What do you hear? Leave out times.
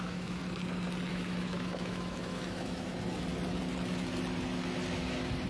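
A car engine runs steadily with road noise, heard from a vehicle moving along a dirt road.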